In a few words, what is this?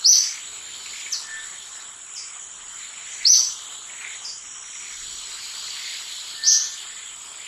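birds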